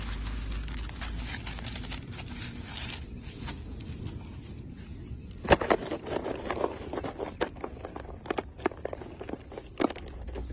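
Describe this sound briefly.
Empty paper firecracker tubes clattering as they are scooped from a heap and packed upright into a metal tray: a steady run of small, irregular clicks and rattles, busier now and then.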